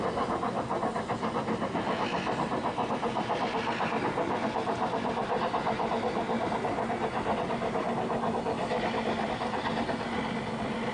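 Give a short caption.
Narrow-gauge steam locomotive hauling a train, its exhaust beating rapidly and evenly over a steady hum.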